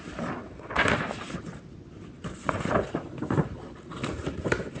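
Pages of a picture book being turned and handled: paper rustling and flapping in several bursts, with a few sharp clicks.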